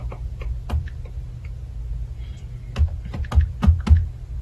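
Irregular light clicks and taps, a few sharper ones bunched near the end, over a faint steady low hum.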